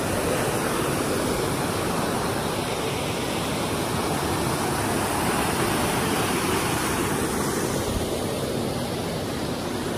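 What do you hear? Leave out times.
Johnston Creek rushing over the rocks of the canyon floor: a steady, even rush of fast water.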